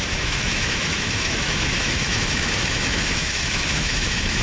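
Steady roar of wind and the falling water of Niagara Falls at the bow of a tour boat, with wind buffeting the microphone in a flickering low rumble.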